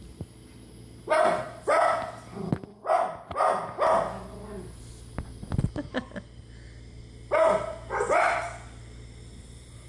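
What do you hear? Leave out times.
Small dog barking at a dog on a TV screen: sharp barks in short runs of two or three.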